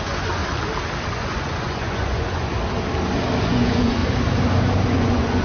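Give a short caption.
Steady outdoor rushing noise.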